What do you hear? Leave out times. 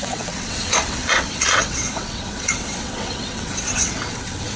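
Metal fork and knife clinking against a stainless steel frying pan and cutting board as steak is handled.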